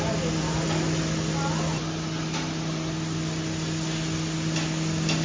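Food sizzling on a large round flat-top griddle as cooks scrape and turn fried rice with metal spatulas, over a steady kitchen hum.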